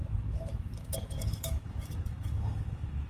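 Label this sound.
metal cup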